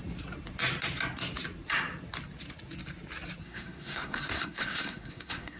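A small pile of playing cards being shuffled in the hands: faint, quick card flicks and slaps, with a cluster about half a second in and scattered ones after.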